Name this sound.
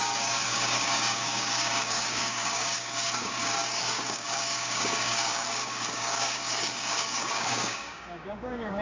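Tesla coil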